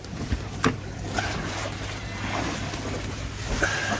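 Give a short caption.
Wind and water around a sailboat lying at anchor: a steady low rumble of wind with scattered knocks and a couple of short squeaks from the boat.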